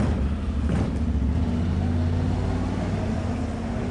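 Motorcycle engine pulling away at low revs and riding off, fading slowly as it moves away. Two short clicks come about half a second and half a second in.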